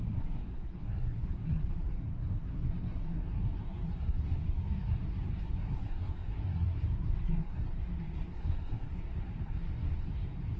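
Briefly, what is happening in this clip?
Steady low rumble of a vehicle in motion, heard from inside the cabin, with a faint steady whine above it.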